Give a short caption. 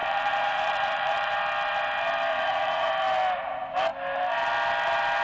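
Recorded steam-whistle sound from the sound decoder of an HO-scale Broadway Limited Paragon3 2-10-4 model steam locomotive, blowing two long chime blasts.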